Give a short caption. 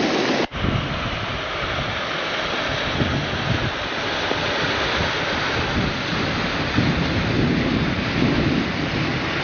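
Steady rushing of creek water tumbling over boulders in a small cascade and waterfall into a rock pool.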